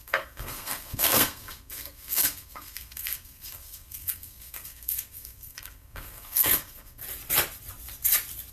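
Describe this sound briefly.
Irregular light clicks and rustles of small paper scraps being handled and dropped into the plastic tipper body of a Bruder MAN TGA toy dump truck, with a few louder knocks now and then.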